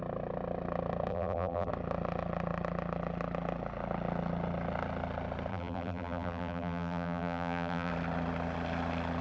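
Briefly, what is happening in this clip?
Twin-turbine Bell 427 helicopter approaching and hovering low.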